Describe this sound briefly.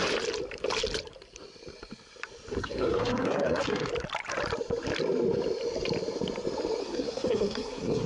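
Pool water splashing and gurgling around an action camera as it dips in and out of the water, the sound muffled while it is under the surface, with several louder splashes.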